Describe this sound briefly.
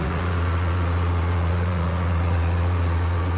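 Fiatagri 100-90 tractor's six-cylinder diesel engine running under load, heard from inside the cab.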